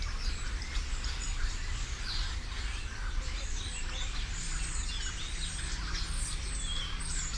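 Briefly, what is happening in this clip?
A flock of small birds chirping and twittering together in a dense, continuous chorus of quick, high, down-slurred notes, over a low steady rumble.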